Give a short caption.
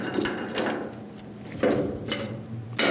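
Ratchet with a T40 Torx bit clicking in quick, repeated strokes as it backs out the screws of a tailgate bracket.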